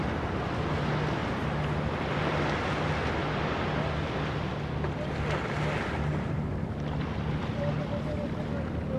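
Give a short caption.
Small waves lapping and washing up onto a sandy beach in a calm bay.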